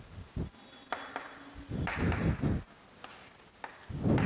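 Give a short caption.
Chalk writing on a chalkboard: irregular scratchy strokes with light taps as a word is written out.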